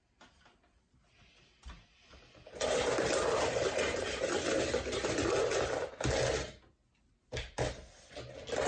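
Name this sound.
toy cars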